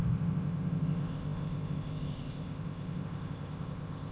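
A steady low hum with a faint rumble beneath it, unchanging throughout.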